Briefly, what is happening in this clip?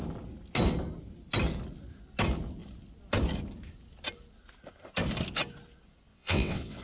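A few scattered knocks and scrapes.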